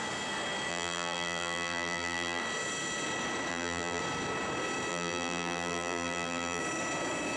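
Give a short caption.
Airbus A320's twin jet engines at climb-out thrust just after takeoff: a steady, loud roar with a high whine of several steady tones over it.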